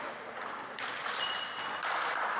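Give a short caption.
Table tennis balls clicking off paddles and the table in a large gym hall, over the chatter of many voices.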